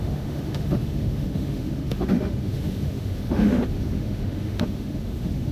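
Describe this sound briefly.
Inside a car driving on a wet road in rain.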